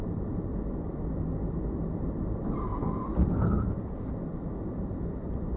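Steady low rumble of engine and tyre noise from a car driving at road speed, heard inside the car's cabin, with a brief thump about three and a half seconds in.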